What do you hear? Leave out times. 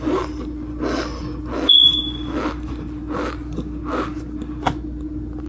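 Plastic spoon pressing and dragging through packed cornstarch.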